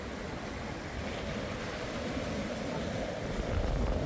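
Strong wind rumbling on the microphone over the wash of surf breaking on the beach, the wind gusting harder near the end.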